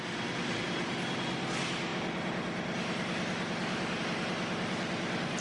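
Motorcycle engine idling steadily at an even pitch, with no revving.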